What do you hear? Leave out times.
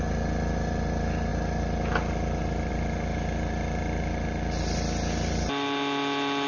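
Steady machine hum from the airbrush setup.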